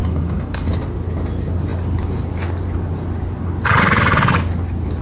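One short, rough, fluttering sound from a horse, about four seconds in and lasting under a second.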